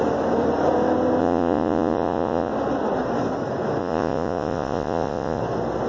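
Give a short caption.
City bus's diesel engine and running noise heard from inside the moving bus.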